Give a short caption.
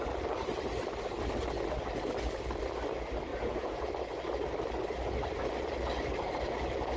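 Passenger express train running, heard from on board: a steady rumble of the coach wheels on the track, with a few sharp clicks.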